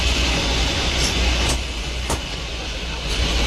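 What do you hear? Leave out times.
A few sharp hammer blows on a steel pliers blank at an anvil.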